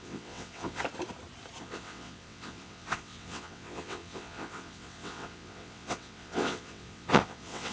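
Baseball cards being handled and flipped through by hand: light rustling and flicks of card stock, with a sharp click about three seconds in and a louder one near the end.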